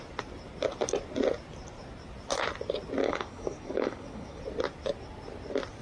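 A person's mouth eating: irregular short chewing, crunching and lip-smacking sounds, some in quick clusters, with short pauses between.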